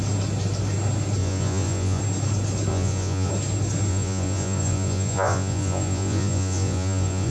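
Steady low hum and hiss of a lit gas hob in a kitchen while a thick sugar and condensed-milk mixture is stirred in a steel pan, with one short, sharp sound about five seconds in.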